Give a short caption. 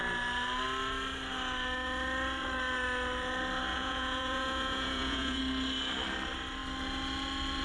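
Avant Aurora 90 nitro RC helicopter in flight, its glow engine and rotors running with a steady whine. The pitch dips and rises again several times as it flies.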